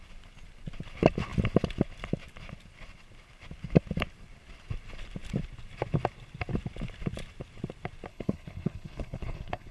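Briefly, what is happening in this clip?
Mountain bike rolling over a rocky dirt trail: tyres crunching on dirt and stones while the bike and camera mount rattle and knock over the bumps, with dense clusters of knocks in the rougher stretches.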